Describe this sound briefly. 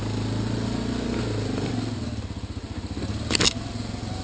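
ATV engine running as the quad is ridden along a dirt trail.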